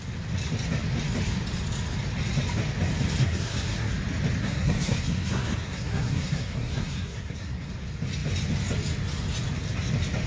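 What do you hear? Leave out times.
Freight train rolling past after a standing start: a steady rumble of wagon wheels on the rails, with scattered clicks.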